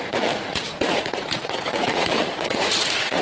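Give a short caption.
Fireworks and firecrackers going off in quick, irregular succession: many sharp bangs and pops, one close on another.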